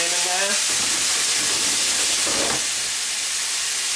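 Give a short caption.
Ribeye steaks sizzling hard in a hot frying pan.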